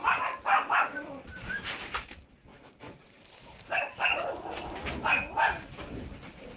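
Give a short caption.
Shiba Inu puppy making short, high yips and whines in bursts.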